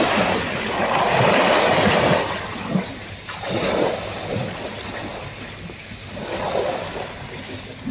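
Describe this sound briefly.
Small sea waves breaking and washing up a pebble beach.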